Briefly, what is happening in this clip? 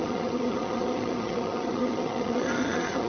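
TBK-288 screen separator running with a steady machine hum.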